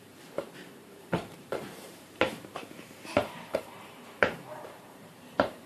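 Hands slapping and batting a plastic ball back and forth: about nine sharp, irregular slaps and taps. A brief faint high squeak comes near the end.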